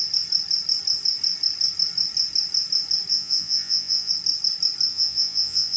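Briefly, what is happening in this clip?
Insect chirping.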